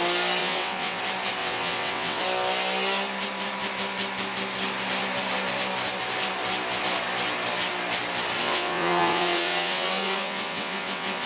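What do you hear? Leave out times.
DKW 1000cc three-cylinder two-stroke race engine running on a dynamometer. Its speed dips and picks up again several times, with a rapid crackle over long stretches.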